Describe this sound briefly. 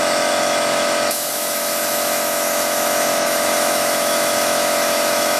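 Gravity-feed air spray gun hissing steadily as it sprays paint, with a steady whine under the hiss.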